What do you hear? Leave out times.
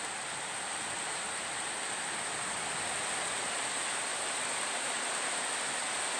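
Heavy rain pouring steadily.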